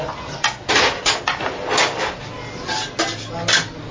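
Metal serving spoon clanking and scraping against large metal cooking pots and a plate while rice and carrots are dished out: a string of sharp clanks, several a second at times, loudest around one to two seconds in.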